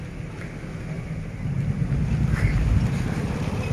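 Wind buffeting a smartphone microphone: a choppy low rumble that grows stronger about halfway through.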